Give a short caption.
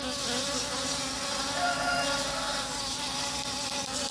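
Honeybees buzzing close up while foraging in a flower: a hum that swells as bees fly near and fades as they move off, several times over. A few sharp clicks are scattered through it.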